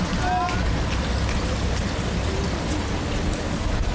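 Steady splashing and trickling of swimming pool water moving at the pool's edge.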